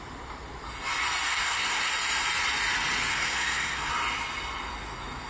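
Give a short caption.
Compressed air hissing out of a standing Vivalto double-deck commuter train's pneumatic brake system as the brakes release.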